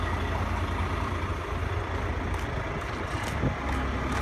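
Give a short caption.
Diesel engine of a wheeled mobile crane idling close by, a steady low rumble.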